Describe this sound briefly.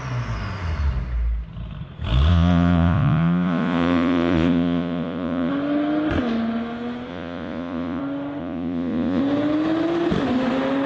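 Mercedes-AMG CLS53's turbocharged 3.0-litre straight-six through a Fi Exhaust valvetronic cat-back with a catless downpipe.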